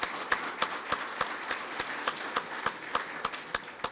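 Audience applauding a graduate, with one person's sharp claps close to the microphone standing out at about three or four a second over the crowd's clapping; it dies away at the very end.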